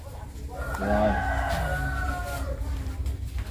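A rooster crowing: one drawn-out crow of about two seconds, starting about half a second in.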